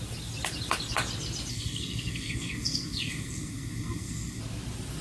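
Three sharp clicks in quick succession about half a second in, then a songbird trilling briefly and giving a few falling notes in the background, over a faint low rumble.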